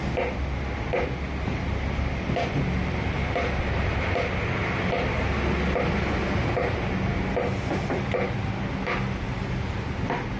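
Wooden mallet striking a hand chisel into a wood relief carving: sharp wooden knocks a little faster than one a second, with a quick run of four blows about two-thirds of the way through.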